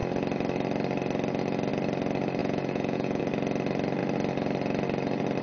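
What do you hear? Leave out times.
DLE 30 single-cylinder two-stroke petrol engine running steadily on a break-in run, turning the propeller of an RC model biplane.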